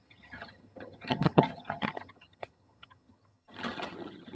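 Irregular crackling and rustling of dry bamboo litter and brush, with a few heavier knocks about one and a half seconds in. The sound breaks off briefly about three seconds in, then comes back as a denser rustle.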